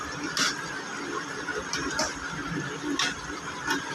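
Push-button switches on a Panasonic mixer grinder being pressed: five sharp clicks at uneven spacing, the first the loudest. No motor is heard running.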